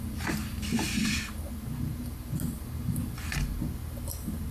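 A few faint, separate light clicks of small hard objects, with a brief soft rustle about a second in, over a low steady hum.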